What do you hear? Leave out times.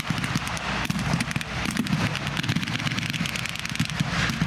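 Sustained battle gunfire from blank-firing rifles and machine guns, many shots overlapping in a constant, irregular crackle with bursts of automatic fire.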